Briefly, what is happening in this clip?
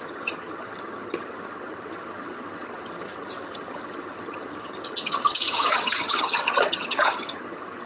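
Steady rush of river water, with scattered drips and a few bursts of splashing close by.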